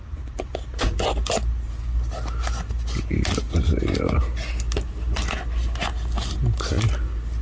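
Cardboard Priority Mail mailer being slit open with a knife and handled: a run of sharp clicks, scrapes and rustles of paperboard, busiest about halfway through.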